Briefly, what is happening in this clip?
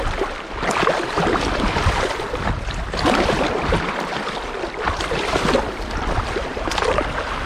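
Water lapping and splashing against a moving kayak, with small irregular drips and splashes.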